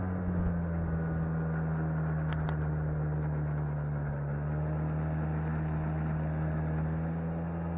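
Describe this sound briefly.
Small outboard motor running at a steady cruising speed, pushing the boat along.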